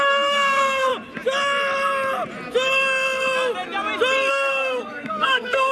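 A single high-pitched voice shouting a long, drawn-out "Goal!" in celebration, four times in a row, each call held about a second and dropping in pitch at its end, followed by a couple of shorter shouts near the end.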